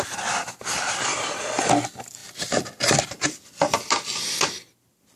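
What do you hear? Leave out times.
A cardboard gift box being opened and its paper packing handled: several stretches of scraping and rustling with light knocks between them.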